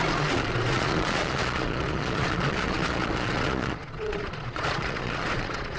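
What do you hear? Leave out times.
A car's engine running hard, with heavy road and wind noise, heard loud from inside the car, its pitch rising and falling now and then.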